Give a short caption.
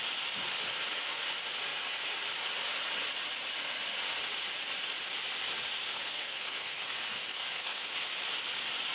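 Steam hissing steadily from a steam locomotive, an even high hiss that cuts in and cuts off suddenly.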